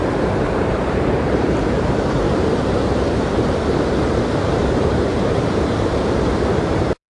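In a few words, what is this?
stream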